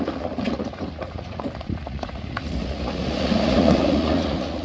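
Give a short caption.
Heavy earthmoving machinery at work.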